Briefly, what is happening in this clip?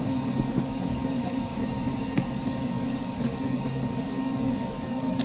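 Steady machine hum, with two sharp clicks as a circuit board is handled on the bench.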